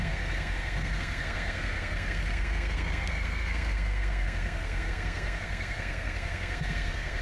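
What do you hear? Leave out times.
Suzuki DL1000 V-Strom's V-twin engine running as the motorcycle rolls along slowly, heard from the rider's helmet camera.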